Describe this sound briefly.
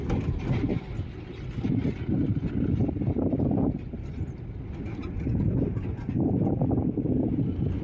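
A vehicle driving over a rough dirt track, heard from inside the cab.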